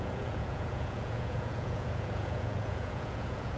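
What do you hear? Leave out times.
Steady low rumble of heavy engines mixed with traffic noise, holding even throughout with no single event standing out.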